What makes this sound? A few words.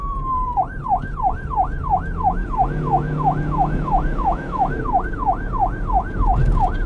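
police siren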